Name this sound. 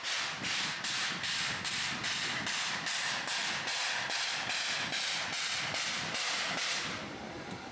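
steam locomotive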